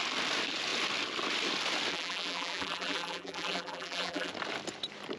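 Ice cubes poured out of a plastic ice bag into an insulated fish bag, the plastic crinkling and the ice rattling. The sound is a dense rush for the first three seconds or so, then thins to scattered crackles.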